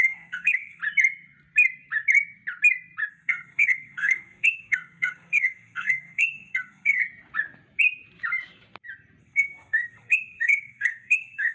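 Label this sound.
bulbul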